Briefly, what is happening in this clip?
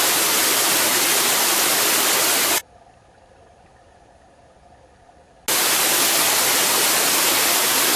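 Steady rushing of a rainforest stream and waterfall, an even hiss of falling water.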